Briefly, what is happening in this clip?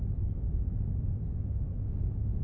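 A domestic cat purring right against the microphone.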